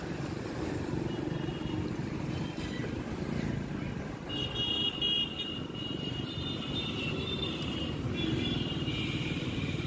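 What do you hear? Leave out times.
Motorcycle engine running steadily under way in city traffic.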